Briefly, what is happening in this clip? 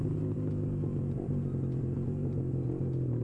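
Single-cylinder 150 cc sport motorcycle engine running under way, heard from the bike.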